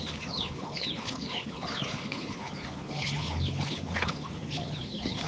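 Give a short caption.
Chickens clucking, with many short, high, falling chirps and a low steady hum underneath.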